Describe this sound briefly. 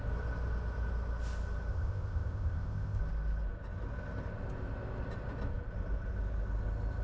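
Volvo semi truck's diesel engine and road noise heard from inside the cab while driving.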